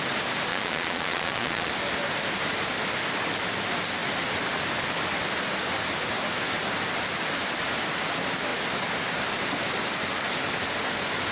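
Heavy rain falling steadily: an even, unbroken hiss with no single drops or gusts standing out.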